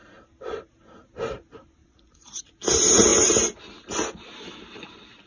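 A person eating spaghetti: a few short mouth sounds, then a loud hissing slurp lasting under a second about two and a half seconds in, followed by chewing.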